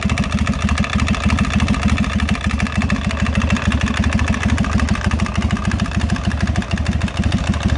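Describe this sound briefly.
Harley-Davidson 96-cubic-inch Twin Cam V-twin with a Samson Big Gun Shortcut exhaust, running at idle.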